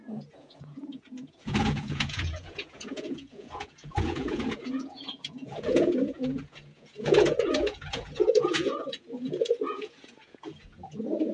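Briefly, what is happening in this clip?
Several domestic pigeons cooing over and over in a low, warbling murmur, with a few brief, louder rustling bursts among them.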